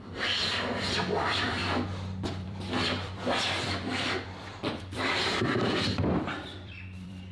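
Small hand plane cutting shavings off the edge of a wooden board: a run of short strokes, roughly one a second, stopping about six seconds in.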